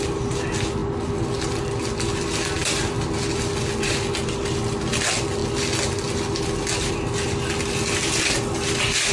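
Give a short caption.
Plastic packaging crinkling, rustling and tapping as it is handled and unwrapped, in short irregular crackles over a steady hum.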